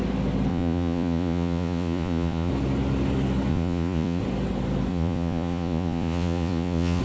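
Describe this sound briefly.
Scania DC9 8.9-litre five-cylinder diesel of a Scania OmniCity bus, heard from inside the saloon while under way.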